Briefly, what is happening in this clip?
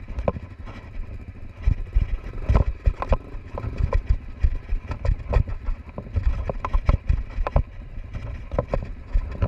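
Off-road motorcycle engine running at low speed over a rocky dirt track, with frequent knocks and rattles as the bike jolts over the stones.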